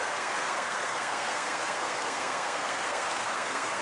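A small, shallow river rushing and rippling over its stony bed in a steady, even rush of water.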